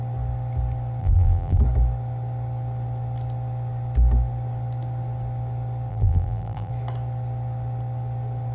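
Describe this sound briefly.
Steady electrical mains hum with scattered computer mouse clicks and several dull low thumps.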